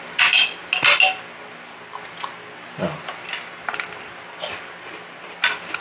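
Metal spoon clinking against ceramic plates: a few sharp clinks, the loudest pair between a half and one and a half seconds in and another near the end.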